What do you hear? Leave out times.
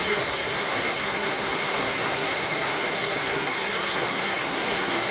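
Rotary bottle labelling machine running at production speed: a steady, dense mechanical din with a constant high-pitched whine.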